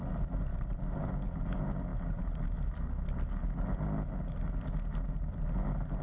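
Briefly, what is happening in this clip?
Harley-Davidson MT350's single-cylinder four-stroke engine running steadily while the motorcycle is ridden along a muddy green lane.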